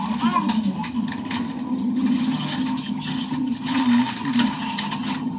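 Muffled, indistinct voices in a small room, with scattered light clicks and knocks of handling.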